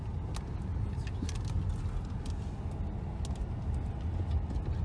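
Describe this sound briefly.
Subaru driving slowly off-road through snow: a steady low rumble of engine and tyres.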